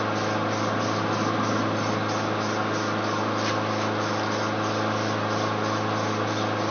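Aerosol can of John Deere Construction yellow spray paint hissing steadily as paint is sprayed onto a steel snow plow blade.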